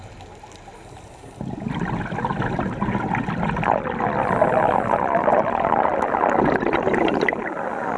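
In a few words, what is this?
scuba bubbles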